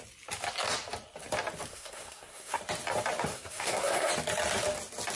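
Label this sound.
plastic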